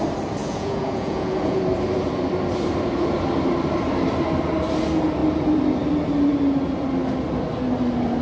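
MTR M-train electric multiple unit pulling into a platform and braking. Steady rumble of wheels on rail, with a motor whine falling slowly in pitch as the train slows.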